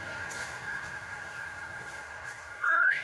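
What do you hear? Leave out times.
Loud whistled notes.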